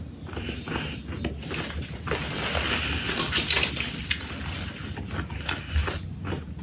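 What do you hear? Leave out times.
Close-miked eating sounds: a person biting and chewing food.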